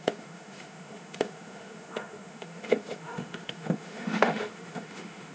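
Light clicks and knocks of a plastic LED flood light and a plug-in USB meter being handled on a workbench, with a louder clatter about four seconds in.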